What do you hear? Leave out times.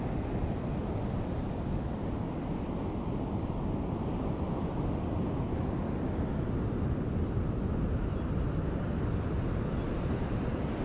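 Wind buffeting the microphone over the steady wash of ocean surf breaking on the beach, swelling a few times as gusts or waves come through.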